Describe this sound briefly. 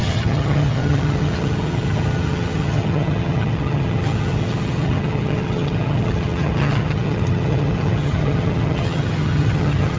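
Blockbuster firewood processor's engine running steadily, its note sagging briefly a few times under load as the saw and splitter work through softwood logs.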